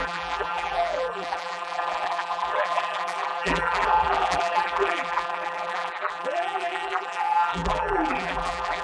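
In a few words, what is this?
body slam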